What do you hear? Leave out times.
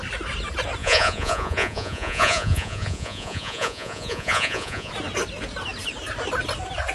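A flock of free-range chickens clucking and calling as they feed.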